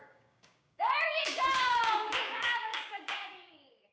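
A woman's excited high-pitched cry, rising and then gliding down in pitch, with about six sharp hand claps starting about one and a half seconds in.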